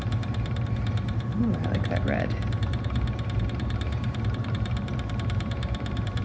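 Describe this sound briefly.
Ashford Elizabeth 2 spinning wheel running steadily under treadling, a continuous mechanical whir with a low hum and a fine even rhythm. The wheel is dry and a bit out of balance and needs oiling.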